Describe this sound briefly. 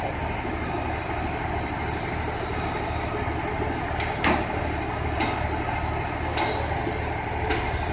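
Heavy diesel engine of a truck-mounted mobile crane running steadily with a low rumble.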